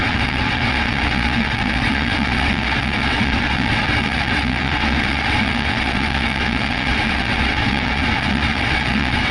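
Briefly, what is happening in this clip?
CNC router's spindle running steadily with the machine's motors as it drills holes in a copper-clad circuit board: a constant machine whine and hum.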